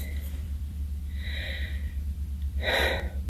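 A person's soft breaths, three of them, the last and loudest about two and a half seconds in, over a steady low hum.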